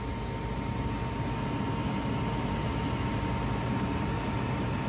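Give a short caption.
Draft inducer motor of a 2007 Heil gas furnace starting up.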